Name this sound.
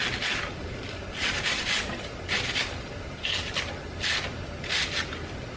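knife cutting cabbage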